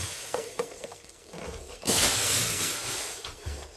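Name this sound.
bubble wrap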